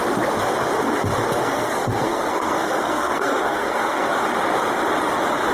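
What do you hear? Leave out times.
A shallow river runs over stones with a steady rushing babble. A few short sharp clicks stand out above it.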